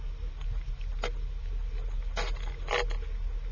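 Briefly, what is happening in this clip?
Underwater sound close to a rocky seabed: a steady low rumble with scattered sharp clicks and knocks.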